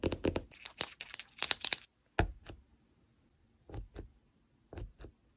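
Posca paint marker being primed: its spring-valve tip pressed down against paper, clicking in two pairs about a second apart in the second half. Before that there is a burst of rapid clicking and then one sharp click.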